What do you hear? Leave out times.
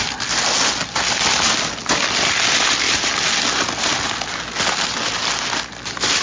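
Brown kraft wrapping paper crinkling and rustling as it is handled and pulled off items, continuous through most of the stretch after a quieter start.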